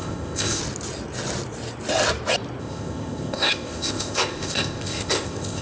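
Kitchen knife slicing through cooked beef and lamb on a wooden cutting board: a run of short, irregular scraping strokes as the blade saws through the meat and meets the board.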